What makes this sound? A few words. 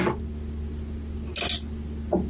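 ratchet wrench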